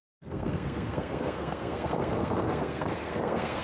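Wind buffeting the microphone over the rumble of a moving vehicle on the road, starting abruptly about half a second in.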